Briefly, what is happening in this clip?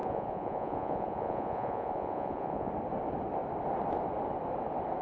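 Steady wind rush and road noise of a Yamaha M-Slaz motorcycle ridden at speed, heard from a camera mounted on the bike.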